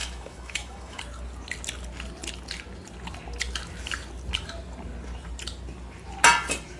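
Close-up eating sounds: fingers mixing rice and curry on steel plates, with wet mouth clicks and chewing in many short, sharp ticks. One louder brief sound about six seconds in.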